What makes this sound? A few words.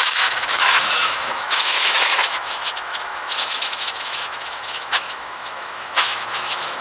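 plastic bag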